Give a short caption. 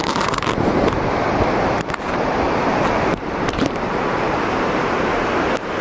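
Steady rushing noise of wind and the Indus River's flowing water, broken by many brief dips.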